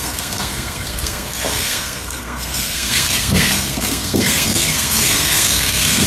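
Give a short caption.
Water spraying from a hand-held shower head onto a dog's wet fur: a steady hiss with a few short knocks and bumps along the way.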